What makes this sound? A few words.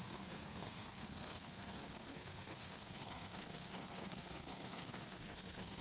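cricket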